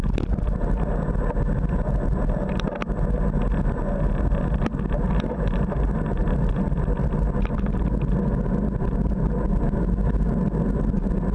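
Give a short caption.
Steady wind rush and rolling road rumble on the microphone of a bicycle-mounted camera while riding on pavement, with a few short knocks from bumps in the road.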